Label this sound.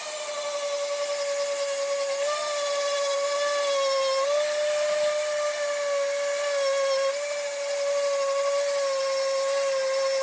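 orbital sander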